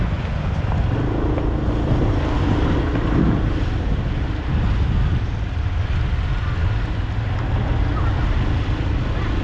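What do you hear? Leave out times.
Steady road traffic noise, with wind rumbling on the microphone.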